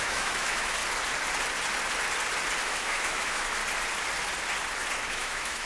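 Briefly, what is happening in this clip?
Theatre audience applauding.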